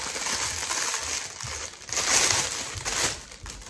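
Packaging crinkling and rustling as an item is unwrapped by hand, loudest in a burst about two seconds in.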